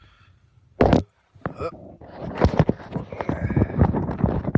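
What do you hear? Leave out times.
A person breathing hard in short breaths and sighs throughout.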